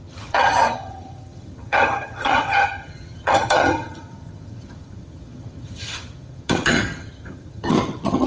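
Stainless steel cookware clattering: a ladle knocking against a stainless pot and a skillet being lifted and moved over gas-stove grates. It comes as about ten sharp metallic clanks, some in quick pairs, each ringing briefly.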